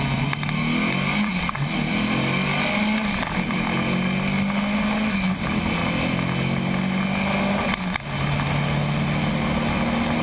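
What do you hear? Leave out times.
Rally car's engine heard from on board during a timed run, revving up and easing off over and over, its pitch climbing and falling with the gear changes and a few brief dips in loudness.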